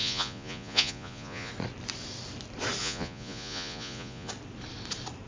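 Close-miked mukbang eating: a bite into a burger of cheese chicken momos and a potato patty, then mouth-closed chewing with scattered soft wet clicks and small crunches.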